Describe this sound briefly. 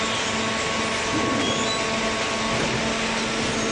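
Automatic cardboard baler and its feed conveyor running: a steady mechanical din with a constant motor hum.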